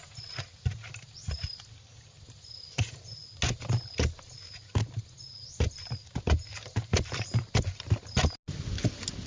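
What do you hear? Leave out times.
Irregular knocks and dull thuds of hand work with a tool.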